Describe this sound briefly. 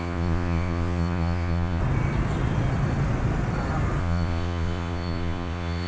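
Rush-hour city traffic: many motorbike and car engines running and tyres on the road in a steady, loud rumble.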